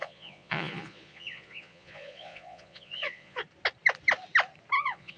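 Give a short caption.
Birds chirping and calling in short scattered notes, mixed with sharp clicks.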